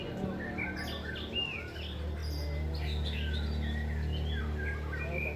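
Caged shamas singing, several birds at once: a busy run of short clear whistles and quick slurred glides overlapping one another, over a steady low hum.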